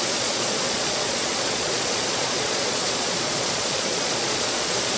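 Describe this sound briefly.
Small waterfall pouring over a stone ledge into a pool: a steady, unbroken rush of splashing water.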